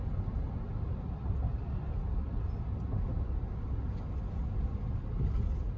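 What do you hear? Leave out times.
Steady low rumble of road noise inside a moving car's cabin: tyres and engine running at highway speed.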